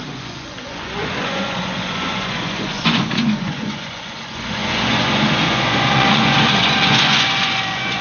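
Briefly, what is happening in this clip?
John Deere 2038R compact tractor running with a steady whine while its loader bucket, fitted with a Heavy Hitch tooth bar, is back-dragged over loose crushed stone.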